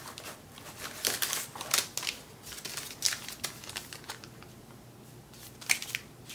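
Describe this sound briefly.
Handling noises as a keyboard is unpacked: a cardboard box and a zippered carry case being opened and moved, with rustling, scraping and light knocks in irregular bursts and quiet gaps between them.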